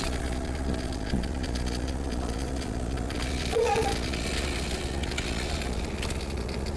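A baby gives one short cry about three and a half seconds in, over a steady low hum.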